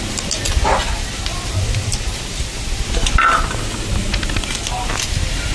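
Fresh green pea pods being split open by hand, with faint snaps and small clicks as the peas drop onto a steel plate. One louder click comes a little past halfway.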